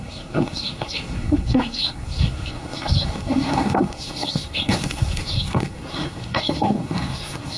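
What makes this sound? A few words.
animals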